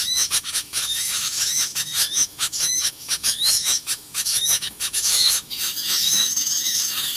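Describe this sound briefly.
Many small songbirds chirping and twittering over one another in a dense, loud chorus.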